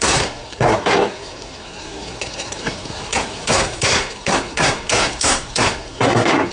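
Hammer blows on a telephone part clamped in a bench vise, knocking it apart to free the brass inside. About four blows come first, then a pause of about two seconds, then a quicker run of about ten.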